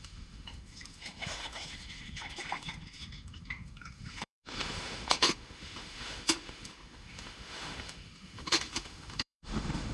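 Water poured from a plastic bottle into a titanium cook pot, a filling sound for about four seconds. Then a few sharp metallic clinks as the pot's lid is closed and its folding handles raised.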